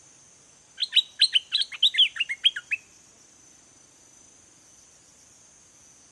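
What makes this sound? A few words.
bulbul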